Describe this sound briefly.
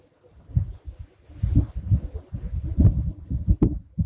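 A sleeping woman snoring, a low, rapid fluttering rattle as her lips flap on the out-breath.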